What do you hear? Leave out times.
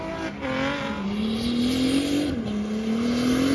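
Toyota 7M-GTE turbocharged inline-six in a BMW E36 drift car, revving up and down repeatedly through drifts, with tyres squealing and sliding.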